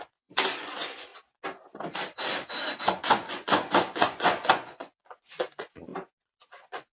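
Cordless drill-driver screwing a wall cabinet to the wall: a short run of the drill, then a fast train of knocks, about five a second, for some three seconds, and a few scattered knocks near the end.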